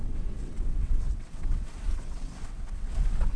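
Wind buffeting the microphone outdoors: a low, gusting rumble that rises and falls in strength.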